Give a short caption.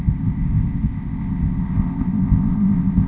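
Car driving, heard from inside the cabin: a steady low drone of engine and tyre noise.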